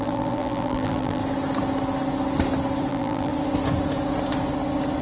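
Can labeling machine and conveyor of a powder filling line running: a steady motor hum with about six sharp mechanical clicks at irregular intervals.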